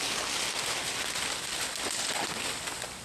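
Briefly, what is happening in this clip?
Armful of dry branches and twigs rustling, cracking and clattering as they are carried and laid against a door, with footsteps in dry leaf litter.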